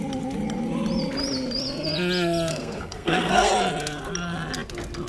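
A layered medieval-village soundscape with its sounds playing at once: animal calls and voices over a noisy bed, with scattered clicks. A bird trills about a second in, and a steady held note begins near the end.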